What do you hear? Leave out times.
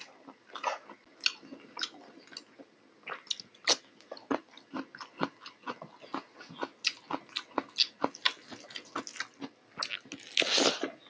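Close-miked eating by mouth.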